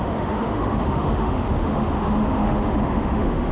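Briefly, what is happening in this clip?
A vehicle running close by: a steady low rumble with a faint hum, slowly growing louder.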